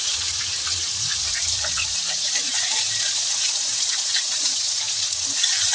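Hot oil sizzling steadily around a whole marinated black pomfret as it deep-fries, with small crackles and pops through the hiss.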